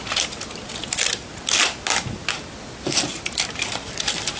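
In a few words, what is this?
plastic wrapping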